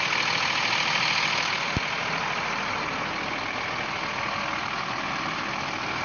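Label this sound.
truck engine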